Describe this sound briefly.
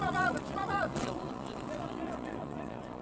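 Voices calling out on a football pitch over a steady outdoor background noise.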